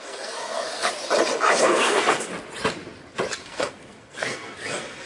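Brushless electric RC monster truck being driven hard: the motor whine rises and falls with bursts of throttle, along with tyre scrabble and a few sharp knocks around the middle.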